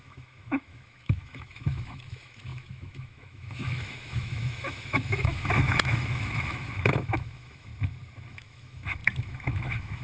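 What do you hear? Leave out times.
Surf washing and splashing around a plastic sit-on-top kayak, with a steady low wind rumble on the microphone and scattered sharp knocks against the hull.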